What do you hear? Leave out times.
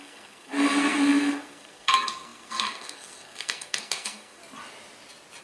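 Glass jar pulse jet being handled and readied for a run.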